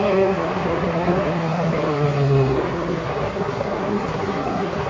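Metrowagonmash 81-775.2 'Moscow-2024' metro train slowing in a station: a steady running rumble and hiss, with the traction motors' whine falling in pitch over the first three seconds, then settling to a low hum as the train comes nearly to a stop.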